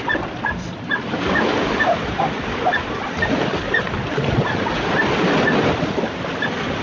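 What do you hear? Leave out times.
Sea waves washing in.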